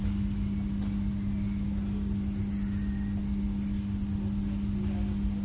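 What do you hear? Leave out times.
A steady low hum over a constant low rumble.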